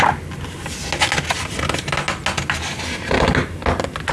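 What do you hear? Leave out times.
Paper pages of a hardcover picture book being handled and turned.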